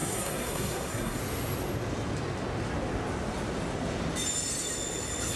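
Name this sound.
freight train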